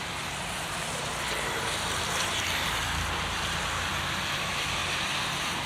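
Heavy rain falling steadily, with a vehicle passing on the wet road: its tyre hiss swells up about one and a half seconds in and fades away before the end.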